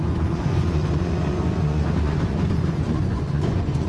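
Mitsubishi Lancer Evo IX rally car's turbocharged four-cylinder engine running hard at speed on a stage, heard from inside the cabin, fairly steady in pitch.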